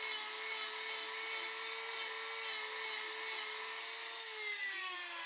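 Handheld high-speed rotary tool whining steadily as its bit grinds wood, rounding over the edges of a carved pine piece. About four and a half seconds in it is switched off and its pitch falls as it spins down.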